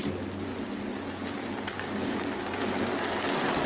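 A sharp click, then a steady hiss with faint scattered crackles and a low hum that slowly grows louder.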